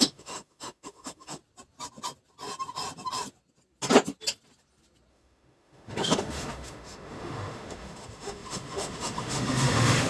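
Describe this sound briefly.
Hand-turned valve seat cutter scraping metal from the valve seat of an old Royal Enfield Bullet cylinder head, reworking a seat that sealed on only half its face and was leaking compression.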